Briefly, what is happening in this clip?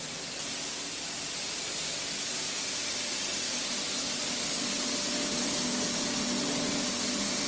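Plastic film pelletizing line running.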